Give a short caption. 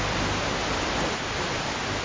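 Steady loud hiss of radio static from an analog FPV video receiver's audio, with a low hum underneath that fades in and out.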